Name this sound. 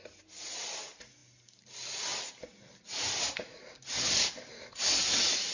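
hiss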